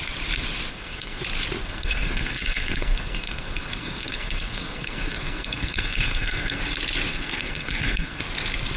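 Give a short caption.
Mountain bike tyres rolling over dry reed stalks, sticks and mud, with irregular crackling, snapping clicks and knocks of the bike.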